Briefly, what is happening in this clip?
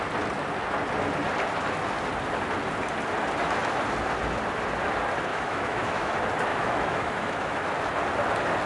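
Heavy thunderstorm rain pouring steadily.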